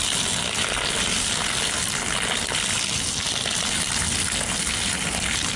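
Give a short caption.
Water running from a garden hose onto loose soil, watering in freshly transplanted seedlings.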